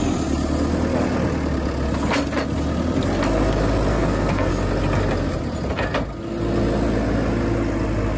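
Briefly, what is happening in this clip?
JCB 3CX backhoe loader's diesel engine running with a steady hum.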